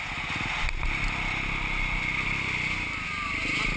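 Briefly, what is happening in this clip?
Dirt bike engine heard up close from the bike itself, revving up and down again and again as the rider accelerates and backs off around a motocross track. Scattered sharp knocks from the bike crossing the rough ground.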